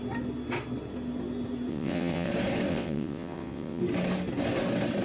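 Sewing machine stitching through fabric in two short runs, the first about two seconds in and the second about four seconds in, with a steady hum between them.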